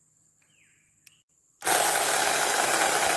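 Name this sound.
chainsaw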